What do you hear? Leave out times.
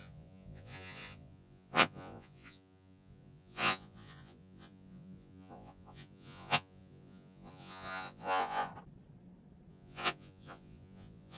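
Scattered clicks, taps and brief scrapes of a steel ruler, a marker and a wooden pen blank being handled and set down on a workbench, with short scratches of a marker drawing lines.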